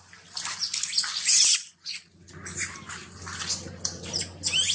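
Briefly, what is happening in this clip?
Young macaques squeaking and screeching in short, high-pitched bursts at irregular intervals.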